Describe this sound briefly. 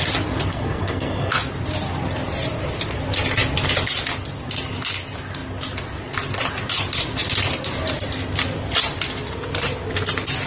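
Plastic Oreo biscuit wrapper crinkling and tearing as it is peeled off a frozen ice-cream bar: a long run of quick, irregular crackles.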